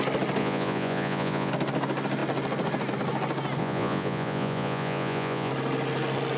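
Light two-bladed helicopter flying low overhead, its rotor chopping rapidly over a steady engine hum.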